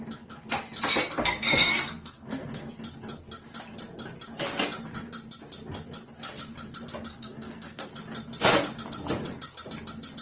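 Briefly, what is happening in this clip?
An egg omelette frying in oil in a non-stick pan on a gas hob, with eggs boiling in a saucepan beside it, giving a steady fast crackle. A few sharp knocks and clatters break in now and then, the loudest late on.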